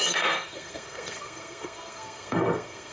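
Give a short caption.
A hand tool clinking and knocking against a water pump's metal flange and bolts during assembly.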